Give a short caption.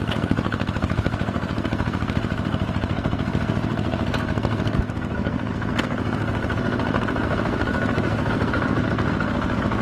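Kubota ZT-series single-cylinder diesel engine of a walk-behind two-wheel tractor running steadily under load as it pulls cage wheels and a harrow through paddy mud.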